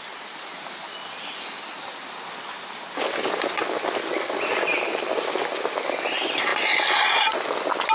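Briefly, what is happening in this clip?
Insect chorus.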